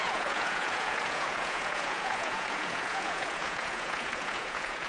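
Large theatre audience applauding, a dense patter of many hands clapping, with a few cheering shouts at the start; the applause slowly dies down.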